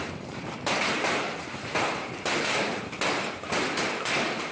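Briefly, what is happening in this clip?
Large hailstones pelting down in heavy rain.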